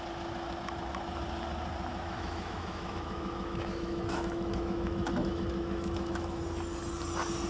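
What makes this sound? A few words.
engine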